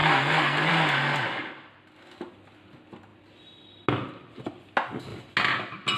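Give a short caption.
Kitchen mixer grinder running, grinding steamed carrots and sugar into a thick paste, with a steady motor hum.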